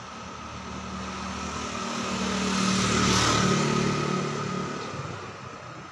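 A motor vehicle passing on the street. Its engine grows louder, peaks about three seconds in with a drop in pitch as it goes by, then fades away.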